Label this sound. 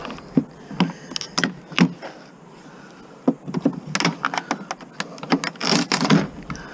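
pry bar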